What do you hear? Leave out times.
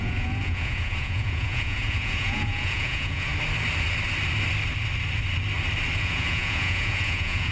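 Onboard sound of a car engine on an autocross run: a steady low rumble.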